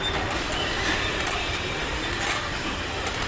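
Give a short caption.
Steady low rumble of a busy gym, with a few sharp metallic clanks from the weight machines.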